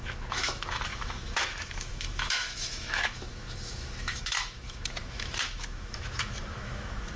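Small objects and plastic letters rattling and clicking against each other and a metal tin as hands rummage through it and lift pieces out, in scattered irregular clicks over a steady low hum.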